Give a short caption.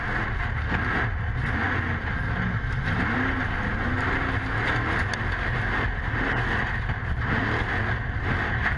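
Formula Off Road buggy's engine running hard at high revs, heard from inside the cockpit. In the last part, knocks and bangs come thick and fast as the car tips over and starts to roll.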